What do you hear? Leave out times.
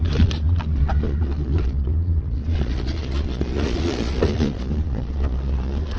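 A quilted faux-leather car floor mat being shifted and pressed into place by hand: repeated scraping and crackling rustles over a steady low rumble.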